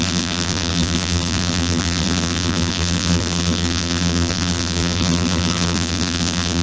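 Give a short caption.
Kimchi dumplings frying in oil in a skillet: a steady sizzle that slowly eases off.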